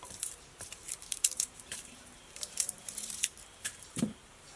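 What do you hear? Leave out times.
A wooden pestle pounding garlic in a mortar.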